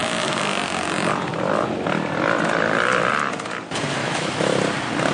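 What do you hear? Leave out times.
Dirt bike engines revving through mud.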